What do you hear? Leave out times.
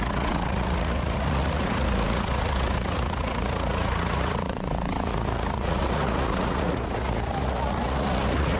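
Helicopter flying in and setting down on a helipad, its rotor and engine loud and continuous, with a deep pulsing rotor beat.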